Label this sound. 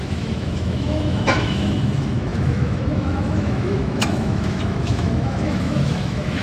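brake spring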